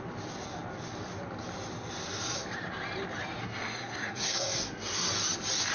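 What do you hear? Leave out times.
Servo-driven quadruped robot moving through its demo program.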